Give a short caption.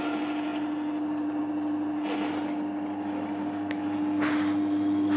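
Drill press motor running with a steady hum while a hollow-chisel mortising bit, an auger turning inside a square chisel, is plunged into a softwood beam to cut a square hole.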